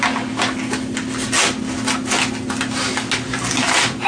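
Wrapping paper being torn and crumpled by hand in short, irregular rips and crackles, with one louder rip about one and a half seconds in.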